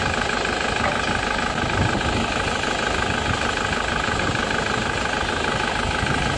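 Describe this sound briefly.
Steady outdoor background noise.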